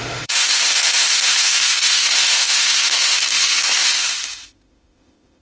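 Food sizzling in oil in a frying pan: a steady hiss from frying lobster mushroom pieces and garlic, then, after a sudden jump about half a second in, a louder crackling sizzle from a pan of rice with mushrooms and peas. The sizzle fades out near the end, leaving near silence.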